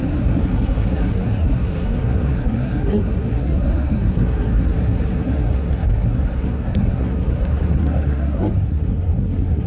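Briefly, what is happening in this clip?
Road noise inside a car driving on a wet highway: a steady low rumble of engine and tyres, with a few faint knocks now and then.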